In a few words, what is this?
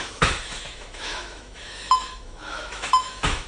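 timer beep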